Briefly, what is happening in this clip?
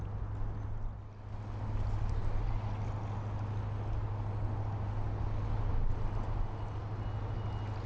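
Engines of the Project 588 river motor ship Aleksey Tolstoy droning steadily as it passes.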